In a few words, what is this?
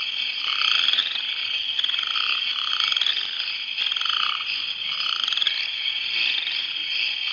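frogs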